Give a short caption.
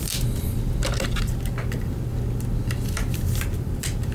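Trading card being handled and fitted into a clear plastic card case: a run of short scratchy scrapes and clicks.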